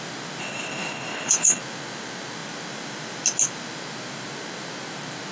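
Computer mouse button clicks: one click right at the start, then two sharp press-and-release pairs about two seconds apart, over a faint steady hiss.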